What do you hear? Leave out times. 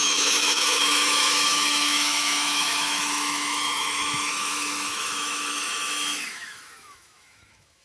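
Battery-powered electric garden tool motor running at a steady high speed.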